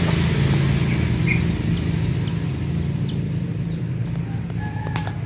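A steady low motor hum, a little louder at the start, with a few faint bird chirps over it.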